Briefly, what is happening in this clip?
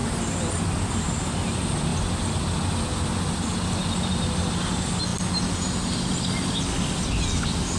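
Rural outdoor ambience: scattered bird chirps over a steady high-pitched hum.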